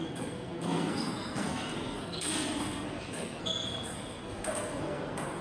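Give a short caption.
Table tennis balls clicking off bats and the table in irregular hits, ringing in a large hall.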